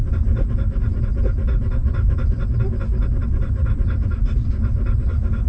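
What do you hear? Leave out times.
Mother dog panting steadily close up.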